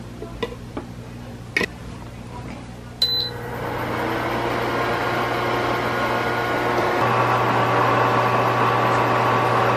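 Single-burner induction cooktop gives a click and a short beep as it is switched on, then a hiss builds up and holds steady over the cooktop's low hum: the lidded pot of broth heating up toward a boil.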